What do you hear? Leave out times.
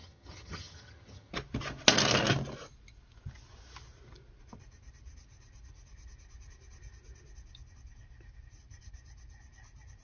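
Paper bills and a clear plastic binder pouch being handled: rustling and clicks.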